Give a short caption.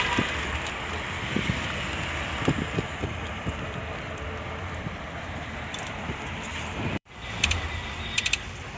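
Steady engine and road noise inside a moving non-AC sleeper bus, broken into several short clips.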